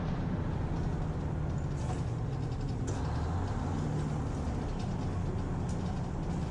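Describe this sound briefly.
A 1971 Crown Super Coach tandem-axle school bus running at road speed, its engine and road noise heard from inside the passenger cabin.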